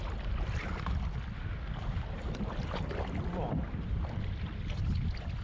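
Kayak paddle splashing in river water at irregular moments, over a steady low rumble of wind on the microphone.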